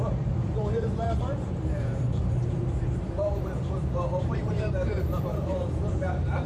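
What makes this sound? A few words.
street traffic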